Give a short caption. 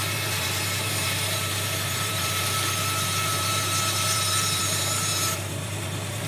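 Floor-standing bandsaw running steadily.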